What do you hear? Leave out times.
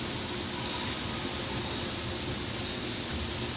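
Steady cabin noise of an express coach cruising at highway speed on a rain-soaked road: engine drone under the hiss of tyres on wet asphalt.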